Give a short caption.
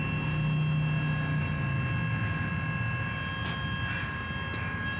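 Battery-powered DC electric hydraulic pump motor of a Genie TZ-34/20 boom lift running with a steady whine while the boom lowers the basket.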